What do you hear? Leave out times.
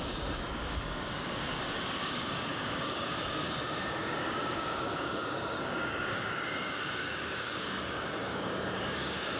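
Douglas DC-6A's four Pratt & Whitney R-2800 Double Wasp radial piston engines and propellers at takeoff power as the airliner takes off and climbs out overhead.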